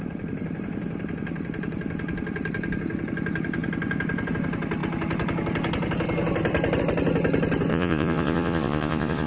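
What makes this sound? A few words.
tractor engine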